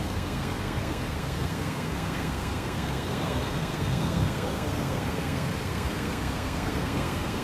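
Steady background noise: an even hiss over a low hum, with no distinct event.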